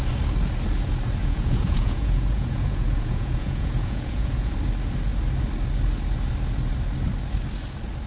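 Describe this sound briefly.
Car cabin road noise while driving.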